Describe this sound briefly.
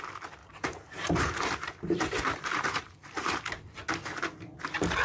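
A dog's claws scratching and scrabbling against wooden fence boards as she jumps up at the fence.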